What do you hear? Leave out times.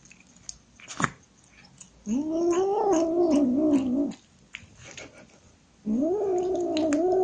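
Siamese kitten licking and chewing at a chocolate bar with faint, scattered wet clicks.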